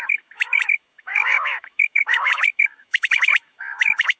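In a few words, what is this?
quail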